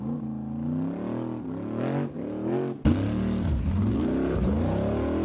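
Formula Offroad buggy's engine revving hard under load as it climbs a steep dirt slope, its pitch rising and falling over and over. The sound gets abruptly louder about three seconds in.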